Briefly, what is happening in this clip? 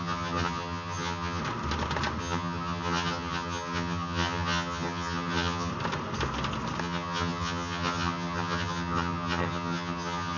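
Steady rain falling on garden foliage, with many small drops ticking.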